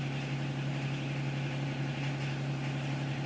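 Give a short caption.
Yanmar SA424 compact tractor's three-cylinder diesel engine idling steadily.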